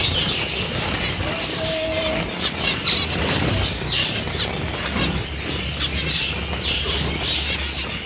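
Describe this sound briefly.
A cage full of zebra finches: many wings flapping as the birds flutter about, with a steady chatter of short, high chirping calls throughout.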